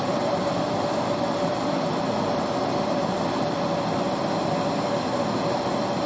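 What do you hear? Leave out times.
Hotery HZ-8389 brazing torch burning LPG, heating a copper capillary-to-tube joint.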